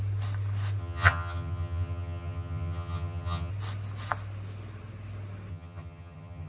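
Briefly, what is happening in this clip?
Chef's knife dicing an onion on a wooden cutting board: runs of quick cutting strokes with about seven sharper knocks of the blade on the board, over a steady low hum.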